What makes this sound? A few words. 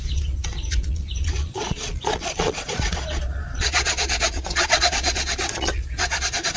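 hacksaw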